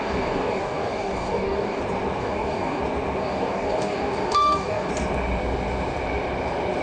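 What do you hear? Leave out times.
Steady running noise of a moving passenger train heard from inside a carriage.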